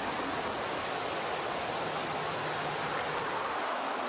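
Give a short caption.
Fast, muddy floodwater rushing in a flooded river channel: a loud, steady wash of turbulent water.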